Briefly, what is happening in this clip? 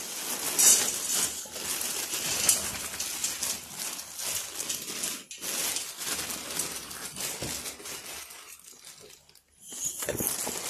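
Plastic bag crinkling and rustling as a hand scoops dry dog food out of it and into a bowl.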